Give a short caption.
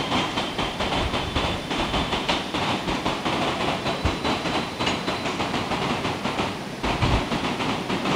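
Steady low background noise in the church, with a few soft knocks and a clink or two of the altar vessels as the chalice is purified after communion.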